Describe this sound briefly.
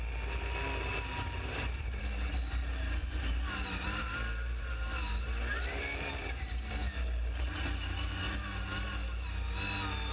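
Dune buggy engine running and revving up and down repeatedly as it drives over sand, with a heavy low rumble of wind on the microphone underneath.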